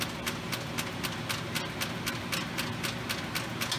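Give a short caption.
1943 Arter A3-16 rotary surface grinder running and grinding parts on its rotating chuck: a steady hum from the 10 hp spindle motor and its belt and gear drive, with a fast, regular ticking.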